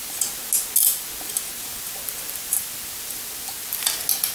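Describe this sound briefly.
Light, scattered clicks and clinks of small metal parts and an aluminium chassis plate being handled during RC truck assembly.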